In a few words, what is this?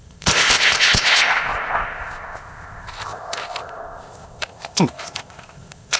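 rifle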